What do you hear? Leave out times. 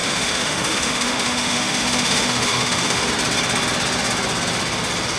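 Steady machinery noise.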